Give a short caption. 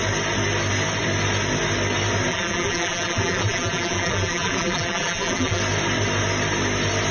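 Indesit front-loading washing machine running a cool wash, its drum turning the laundry with a steady motor hum.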